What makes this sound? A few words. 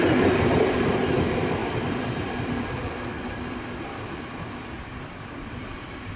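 train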